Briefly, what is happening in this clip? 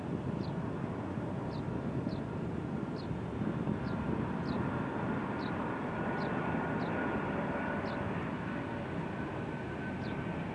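Boeing 747-400's four turbofan engines on final approach to land: a steady jet noise with a faint high whine.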